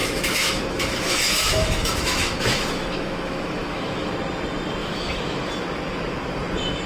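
Stainless steel plates clinking and rattling as one is pulled from a kitchen drawer basket, a string of sharp clinks with a louder knock about one and a half seconds in. After that comes a steady background hiss.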